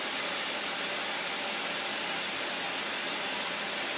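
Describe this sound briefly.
CNC machining centre milling tough-pitch copper with carbide end mills: a steady, even hiss.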